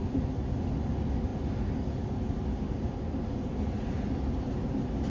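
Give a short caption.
Steady road and engine noise heard inside a vehicle cruising at motorway speed: a low, even drone of tyres and engine that does not change.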